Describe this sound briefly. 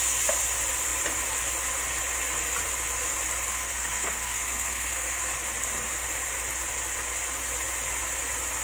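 Eggplant frying in a wok over a gas burner.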